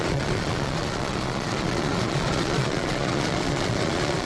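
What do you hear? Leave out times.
Heavy rain drumming steadily on a car's roof and windshield, heard from inside the cabin, over a low steady hum from the running car.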